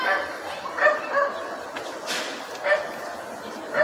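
A dog barking: about four short, high yipping barks spread over the few seconds.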